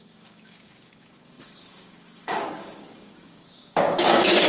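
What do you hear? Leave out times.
Water splashing and sloshing in a hydro-dipping tank as gloved hands sweep the surface after a taillight is dipped through the film.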